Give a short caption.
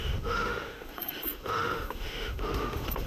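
Mountain bike rolling fast over a rough trail: tyre noise and a steady low rumble, with the chain and frame rattling in many small clicks and knocks.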